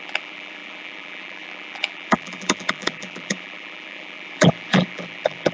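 Computer keyboard typing: an irregular run of key clicks starting about two seconds in, then a few more near the end, over a faint steady hum.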